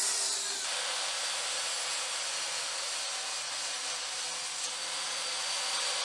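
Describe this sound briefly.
Power saws cutting wood sheet.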